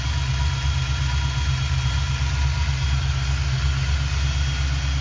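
1989 Ford Mustang's 5.0-litre (302) small-block V8, fitted with a Trick Flow (TFS) camshaft, idling steadily and heard close up from the engine bay. A faint steady whine sits above the engine note.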